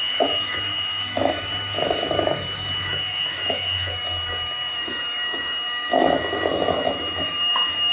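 Electric hand mixer running at a steady whine, its twin beaters whipping egg and powdered sugar in a plastic bowl. Several times the beaters knock and rattle against the side of the bowl.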